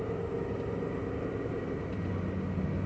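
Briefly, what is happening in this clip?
Ford F-450 bucket truck's 6.8-litre V10 engine pulling at about 2,000 rpm with road noise while the truck drives at around 40 to 50 mph, heard from inside the cab.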